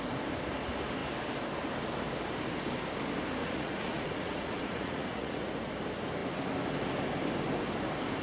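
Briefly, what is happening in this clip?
Steady rush of wind and sea, with wind noise on the microphone.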